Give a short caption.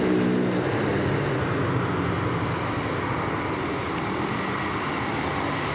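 Coach bus engine running as the bus passes close and climbs the hill.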